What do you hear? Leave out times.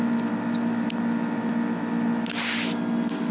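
Kitchen knife cutting okra pods on a wooden chopping board: a few sharp, spaced-out clicks of the blade meeting the board.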